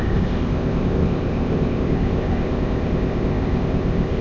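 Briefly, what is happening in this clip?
A steady low mechanical hum with a faint even hiss underneath, unchanging throughout.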